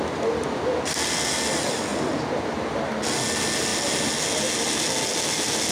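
Small cordless electric screwdriver whirring as it turns a screw in the underside of a toy car: a short run of about a second, a brief stop, then a longer run of several seconds. A few light clicks just at the start.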